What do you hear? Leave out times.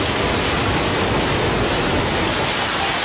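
Continuous almond roasting line running: a loud, steady, even machine noise with no distinct knocks.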